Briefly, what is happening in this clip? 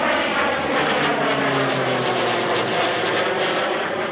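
Pilatus PC-12 NG single-engine turboprop (Pratt & Whitney PT6A) flying past overhead in a banking turn.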